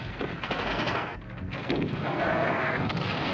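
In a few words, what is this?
artillery fire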